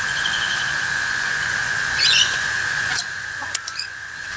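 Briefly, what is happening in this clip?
Garden birds calling: scattered short chirps and calls over a steady high-pitched drone that drops out briefly a few times.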